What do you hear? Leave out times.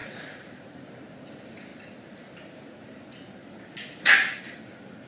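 Steady background hum broken by two short, sharp sounds.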